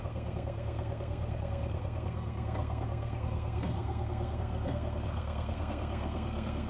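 Diesel engines running steadily at low revs: a JCB backhoe loader manoeuvring close by while a tractor idles. About six seconds in, a new steady engine note comes in.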